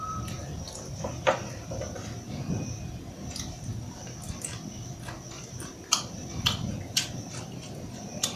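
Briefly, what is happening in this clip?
A person eating rice and dal by hand from a steel plate: chewing with scattered sharp smacks and clicks.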